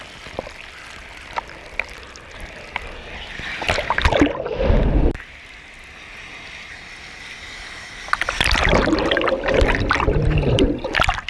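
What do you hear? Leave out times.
Surf water splashing and sloshing over a waterproof camera bobbing at the surface.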